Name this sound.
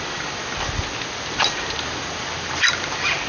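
clicks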